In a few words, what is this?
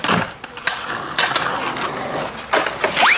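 skateboard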